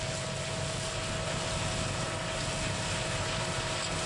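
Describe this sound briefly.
Vervaet 625 self-propelled sugar beet harvester running as it lifts beet: a steady low machine rumble with a steady high whine above it.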